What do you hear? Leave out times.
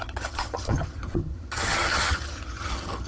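Foil trading-card packs being torn open and crinkled by hand, in an irregular run of rips and rustles, with a few dull knocks on the table.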